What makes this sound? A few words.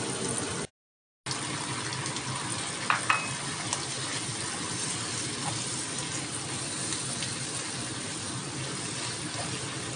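stir-fry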